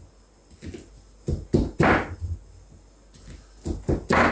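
A cleaver chopping through fresh corn cobs on a wooden chopping board: a few sharp chops, the loudest about two seconds in and near the end, with lighter knocks between.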